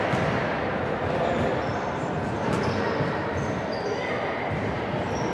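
Basketball game in an echoing sports hall: a ball bouncing and thudding, shoes squeaking briefly on the wooden court several times, and players' and spectators' voices.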